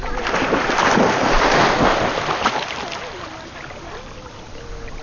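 Water splashing and sloshing for about two and a half seconds, from a dog swimming in a lake, then low voices.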